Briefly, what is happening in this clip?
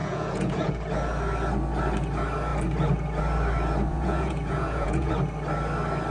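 CHMT36VA desktop pick-and-place machine running a placement cycle. It moves in quick stop-start bursts, with rapid clicks and a repeating whine over a low rumble.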